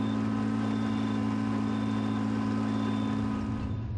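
Small engine of a riding rice transplanter running at a steady, unchanging speed, with a faint high tone coming about once a second. The engine sound breaks off near the end.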